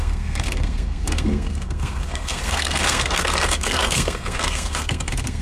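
Paper rustling and crinkling in an irregular crackle with scattered clicks, busiest around the middle: fast-food paper wrapping being handled.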